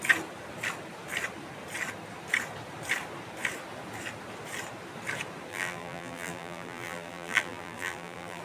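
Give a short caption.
Cow being milked by hand.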